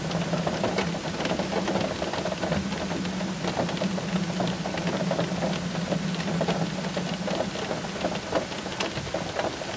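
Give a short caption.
Gentle rain pattering on the roof and glass of a parked Škoda car, heard from inside the cabin: a dense, steady run of small drop ticks.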